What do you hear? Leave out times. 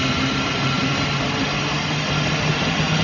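Electric multiple-unit passenger train running on overhead-wire track, its traction motors whining with tones that rise in pitch as it gathers speed.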